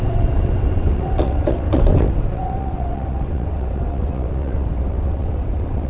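Inside a Hankyu 7000 series electric train car: a steady low hum, with the sliding doors thudding shut about a second and a half and one and a half seconds in.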